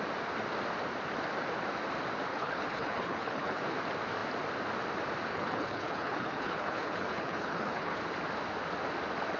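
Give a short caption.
Mountain river water flowing in a steady, even rush.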